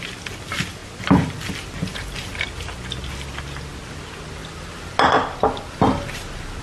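Silicone spatula stirring a shredded chicken salad in a glass bowl, with soft scrapes and light knocks against the glass and one sharper knock about a second in. A few louder clunks of the glass bowl come around five seconds in as it is moved across the countertop.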